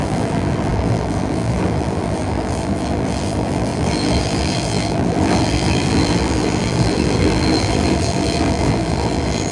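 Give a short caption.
MTR Kwun Tong line Modernised Train running, heard from inside the car: a steady rumble of wheels on rail with a constant hum.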